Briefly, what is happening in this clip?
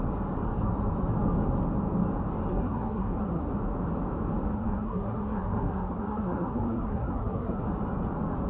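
Steady road and engine noise inside the cabin of a smart fortwo on the move, a deep even rumble without a clear pitch.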